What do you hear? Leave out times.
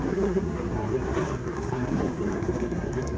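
Track bicycle ridden at race speed around a velodrome, a steady whir and rush of tyres and drivetrain with a few faint clicks.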